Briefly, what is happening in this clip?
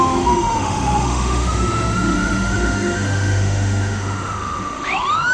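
Fire apparatus sirens responding.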